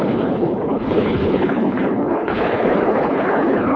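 Battle sounds of continuous gunfire and explosions, dense and unbroken, with a descending whistle near the end.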